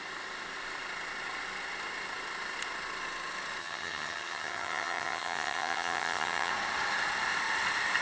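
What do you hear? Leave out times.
Onboard sound of a racing kart's engine running at full throttle in a pack of other karts, its pitch climbing slowly as it accelerates along the straights and dropping back into the corners.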